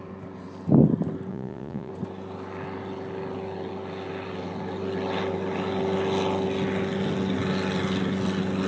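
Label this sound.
airplane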